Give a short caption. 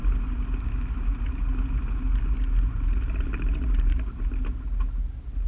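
Single-engine light aircraft's piston engine and propeller running at low power, heard from inside the cockpit during the landing rollout and taxi, a steady low rumble.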